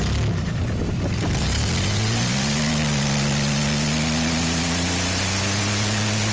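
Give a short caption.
Chevrolet Astro pickup's engine rumbling at low revs.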